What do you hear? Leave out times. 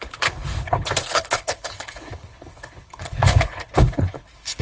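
Irregular clicks and clacks of plastic clothes hangers on a closet rod, with clothes rustling and a few soft thumps, as laundry is put away.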